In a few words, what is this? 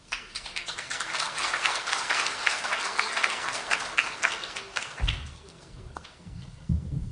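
applause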